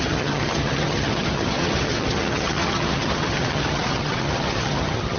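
Storm rain and wind beating on the fabric of a camping tent, heard from inside: a steady hiss with faint scattered taps.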